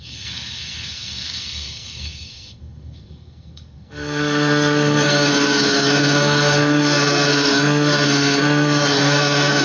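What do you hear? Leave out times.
A few handling clicks and a soft hiss.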